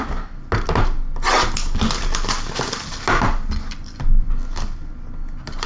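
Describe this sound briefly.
Hands opening trading card packaging: irregular crinkling, rustling and tearing of wrapper and card stock.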